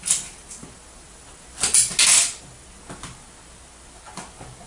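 A sealed box of hockey cards being handled and opened by hand: a few short scratchy rustles and scrapes of its packaging, the loudest about two seconds in.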